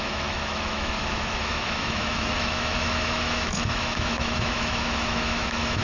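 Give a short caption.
Steady background hum with a few sharp clicks at a computer.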